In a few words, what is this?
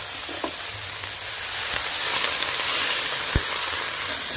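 frying food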